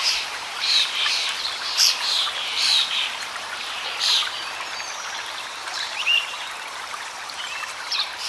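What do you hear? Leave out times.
Shallow stream running steadily over rocks, with small birds chirping over it.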